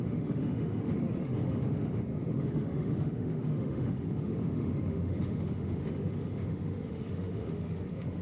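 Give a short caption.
Airbus A320 landing, heard from a window seat over the wing: steady engine and airflow noise.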